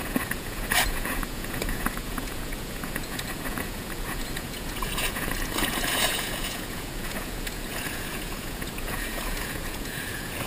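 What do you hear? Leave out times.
Water splashing and sloshing at the side of a small flats skiff as a hooked permit thrashes at the boatside, with a few light knocks against the hull.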